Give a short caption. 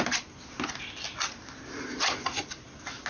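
Tarot cards being handled and laid down on a cloth-covered table.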